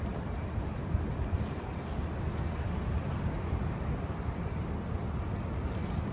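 Wind buffeting the microphone in a low, uneven rumble, over the steady noise of a harbour ferry's engine and the water, with a stronger gust near the end.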